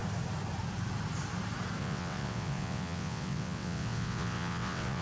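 Steady low outdoor background rumble with a faint hiss, no distinct events.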